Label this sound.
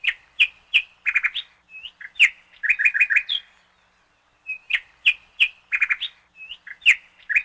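bird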